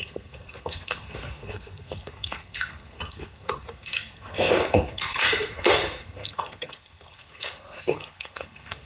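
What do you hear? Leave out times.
Close-up eating sounds of spicy seafood ramen: a person slurping noodles and chewing, with wet mouth sounds.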